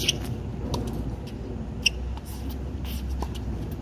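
Tennis ball being struck by rackets and bouncing on a hard court during a baseline rally: a few sharp pops about a second apart, the loudest about two seconds in, over a steady low rumble.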